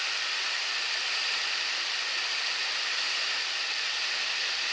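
Shallow river riffle: water running over rocks in a steady, even rush.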